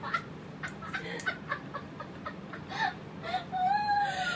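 Women laughing in short, high-pitched cackling bursts. Near the end the laughter turns into one long, drawn-out squeal that wavers in pitch.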